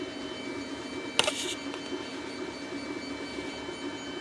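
A hand screwdriver with a Torx bit undoing a screw in a plastic tool housing: a steady low hum with a faint high whine, and one short click about a second in.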